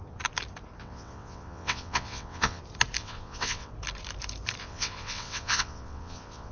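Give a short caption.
Black-billed magpie pecking and cracking at in-shell peanuts on a wooden platform feeder.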